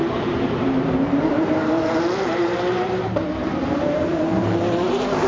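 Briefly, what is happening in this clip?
Race car engines accelerating past on a street circuit: several overlapping engine notes climbing in pitch, with steps as they shift gear, one car after another.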